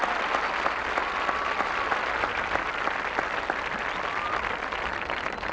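Crowd applauding, with the applause thinning out near the end.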